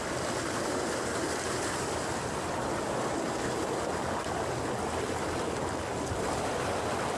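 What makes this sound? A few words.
ocean surf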